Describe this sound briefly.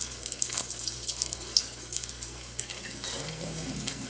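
Saltfish fritters frying in hot oil in an aluminium pot.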